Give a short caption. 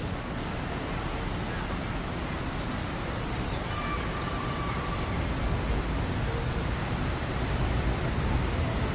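Insects droning steadily in one high-pitched band, over a low background rumble.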